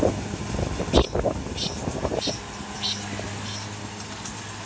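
Kubota combine harvester engine running steadily. In the first two seconds or so there is a cluster of low thuds and rustling, with one sharp thump about a second in.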